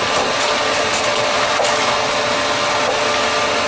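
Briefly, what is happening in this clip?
ENCAD NovaJet 750 wide-format inkjet printer printing.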